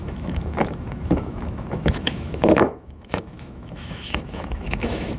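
Hard plastic parts of a replacement cord-end plug clicking and scraping as they are pressed together by hand, in scattered small clicks with one louder click a little under halfway through.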